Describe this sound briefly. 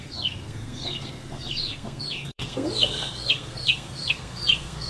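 Young chickens peeping continuously.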